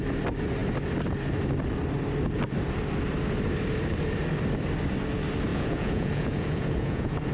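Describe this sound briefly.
Snowmobile engine running at a steady cruising speed while the sled travels along a groomed trail, with wind buffeting the microphone.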